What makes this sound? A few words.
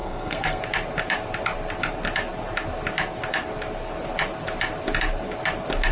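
soldering iron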